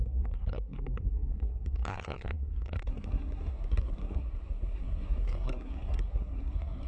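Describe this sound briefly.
Road racing bicycle riding at speed, heard from a handlebar-mounted camera: a steady rumble of wind on the microphone and tyres on tarmac.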